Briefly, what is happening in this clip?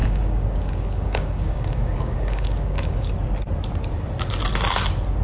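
Close-up eating sounds.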